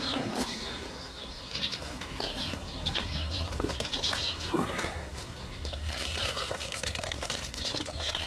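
Clinks and knocks of a metal pot and plate being set over a wood fire, then from about five and a half seconds in water splashing as it is poured from a kettle into the pot of rolled stuffed grape leaves, adding their cooking water.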